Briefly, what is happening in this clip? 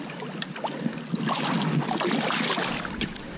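Water splashing and sloshing in irregular bursts in a shallow stream, from a hooked coho salmon thrashing at the surface while the angler wades toward the bank to beach it.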